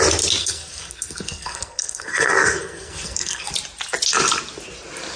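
Spring water trickling down a cave wall and splashing in three short bursts as a man drinks from the flow, the loudest about two and a half seconds in.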